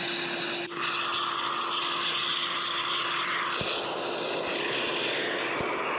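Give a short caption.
A can of expanding foam sealant hissing steadily as it sprays through its straw applicator, filling a rat entry hole.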